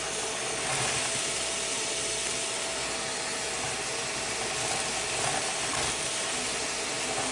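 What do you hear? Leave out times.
Shark vacuum running through its crevice tool, a steady motor whine over rushing air, with confetti and sequins crackling as they are sucked up the nozzle.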